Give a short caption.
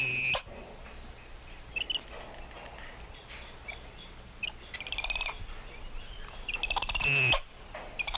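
Spider monkeys calling.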